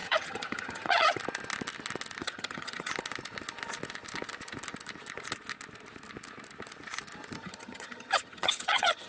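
Squeaking in a few short, high squealing bursts as an AN hose fitting is turned with a wrench onto braided stainless oil hose, near the start and again at the very end, with light metallic clicks of the tools in between.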